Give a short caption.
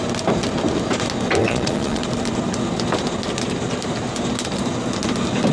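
Cooking sounds: a steady crackling, sizzling hiss with scattered sharp clicks and knocks of utensils.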